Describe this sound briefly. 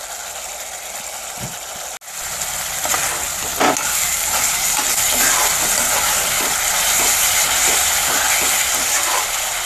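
Thick onion, tomato and ground-spice masala sizzling as it fries in mustard oil, with a spoon scraping and stirring it round the pan in many small clicks and scrapes.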